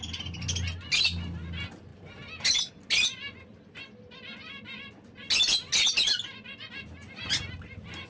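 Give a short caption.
Caged canaries calling.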